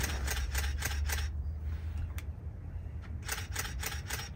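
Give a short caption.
Wild turkey tom in full strut.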